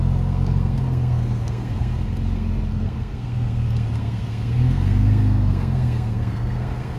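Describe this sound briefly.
Car driving on a wet road, heard from inside: a steady engine hum and tyre noise on the wet asphalt.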